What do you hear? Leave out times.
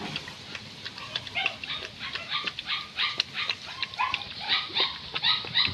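A puppy eating wet rice from a bowl.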